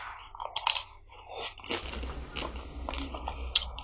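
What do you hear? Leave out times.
Close-miked biting and chewing of frozen ice cream bars: many sharp, irregular crunches as the hard chocolate coating and frozen ice cream break, with wet chewing between.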